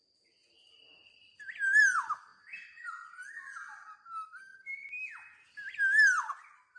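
Black-naped oriole (kepondang) singing in fluty whistles. Two loud slurred phrases swoop down in pitch, about one and a half seconds in and again near the end, with quieter varied whistled notes between them.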